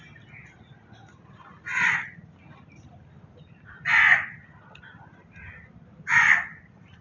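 A crow cawing three times, one harsh caw about every two seconds.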